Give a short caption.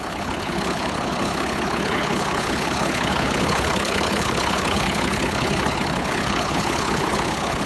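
Old Mercedes-Benz truck diesel engine idling steadily just after being started.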